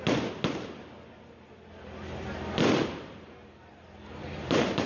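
Aerial fireworks bursting overhead: two quick bangs just after the start, a swell rising into the loudest bang near the middle, then two more bangs near the end.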